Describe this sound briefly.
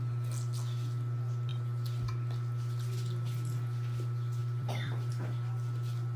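A person eating with their hands: a few short mouth clicks and smacks of chewing, over a steady low hum.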